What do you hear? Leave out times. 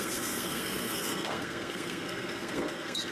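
Horizontal cylinder-honing machine running, its stones rasping steadily inside the bore of a Harley-Davidson Sportster 1200 cylinder stroked back and forth by hand, with a few brief clacks. This is the plateau hone, taking the peaks off the crosshatch.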